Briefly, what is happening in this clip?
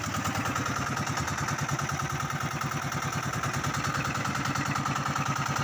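Outrigger boat's (bangka's) inboard engine running steadily under way with a fast, even beat.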